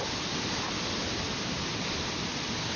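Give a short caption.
Wind buffeting the camera microphone: a steady rumbling noise.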